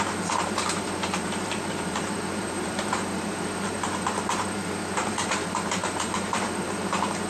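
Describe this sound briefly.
Computer keyboard typing in short, irregular runs of keystrokes with pauses between, over a steady low hum.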